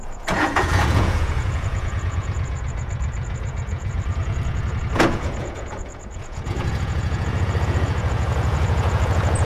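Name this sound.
utility vehicle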